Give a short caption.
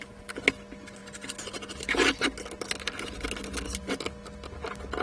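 Irregular small clicks, taps and scrapes of plastic and metal parts being handled as the analyser's magnetic strip reader head is worked loose from its mount, over a faint steady hum.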